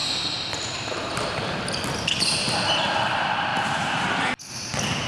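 Basketball practice on an indoor court: a ball bouncing on the floor and basketball shoes squeaking as players run, over general hall noise. The sound drops out for an instant about four and a half seconds in, at an edit.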